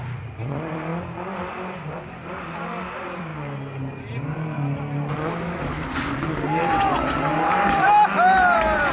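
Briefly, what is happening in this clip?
Rally cars driven hard through a tight asphalt corner, one after another: engines revving up and dropping repeatedly through gear changes and braking, with tyre squeal.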